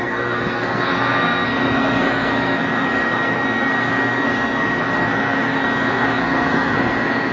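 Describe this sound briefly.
Forced-air dog grooming dryer blowing through its hose: a steady rush of air with a high whine.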